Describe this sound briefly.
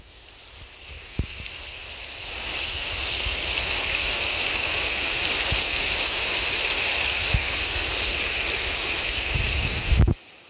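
Mountain stream water rushing and churning over rocks, heard close, with a low rumble and a few thumps on the microphone.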